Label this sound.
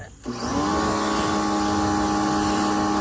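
pressure washer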